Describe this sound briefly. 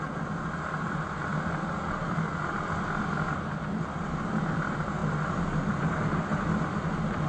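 Motorcycle riding at road speed.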